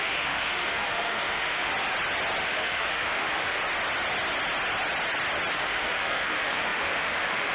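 Large football stadium crowd singing and cheering, so loud on the recording that it blurs into a steady, distorted hiss.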